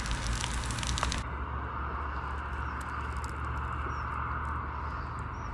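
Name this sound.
road traffic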